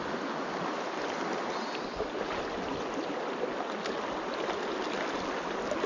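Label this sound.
stream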